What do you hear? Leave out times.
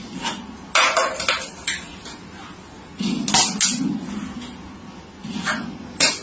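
A clear plastic bottle smacks a cat on the head with a sharp knock.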